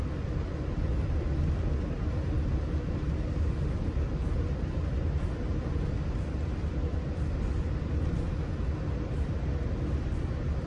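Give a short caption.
Steady low rumble of a Walt Disney World monorail in motion, heard from inside the car, with a faint steady hum running over it.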